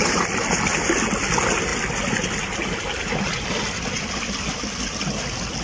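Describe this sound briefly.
Small stream trickling over stones, faint and steady.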